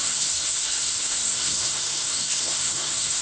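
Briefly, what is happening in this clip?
Steady rush of water running from a tap into a sink.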